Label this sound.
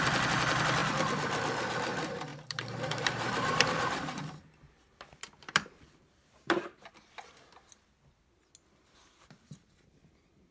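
sewing machine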